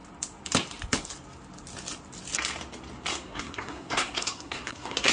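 Clear plastic wrapping on a new pillow crinkling and crackling as hands grip and work at it, in irregular sharp crackles, the loudest about half a second in and near the end.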